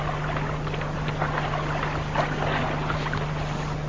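Water lapping with small, irregular splashes as a flamingo wades and sweeps its head through the shallow lake water, over a steady low hum.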